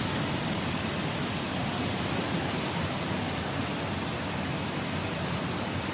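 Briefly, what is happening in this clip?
Water churning and splashing in a bubble washing tank as air bubbles agitate it and overhead spray nozzles pour down onto it: a steady, even rush like a waterfall.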